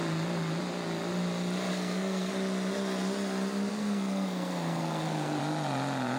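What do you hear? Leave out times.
Diesel 4WD pickup engines under full load pulling a weight-transfer sled.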